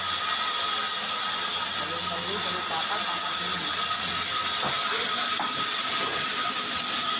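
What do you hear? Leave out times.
Large vertical band saw of a sawmill running and ripping lengthwise through a log: a loud, steady hiss of the cut with a constant high whine from the blade.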